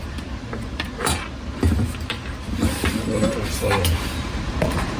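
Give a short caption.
Handling noise from taking apart an IP camera's plastic mount base and its small metal parts: scattered sharp clicks and knocks.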